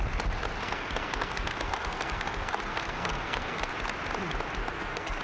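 Audience applauding: many hands clapping in a dense, steady clatter that starts at once, greeting a guest who has just been welcomed by name.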